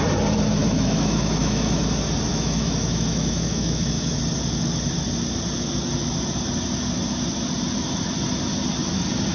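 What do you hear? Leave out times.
Steady droning outdoor background noise.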